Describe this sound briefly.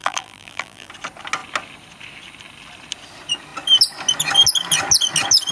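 Single-cylinder diesel engine of a two-wheel walking tractor being hand-cranked, with scattered clicks and knocks.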